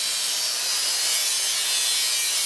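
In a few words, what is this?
angle grinder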